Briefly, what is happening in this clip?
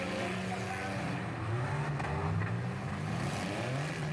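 Several demolition derby cars' engines revving up and falling back over and over as they drive and push against each other.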